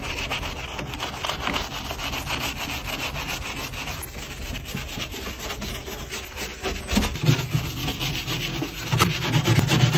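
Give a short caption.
Stiff brushes scrubbing the foam-covered metal of a van's cargo area: a hand brush works over a wall panel.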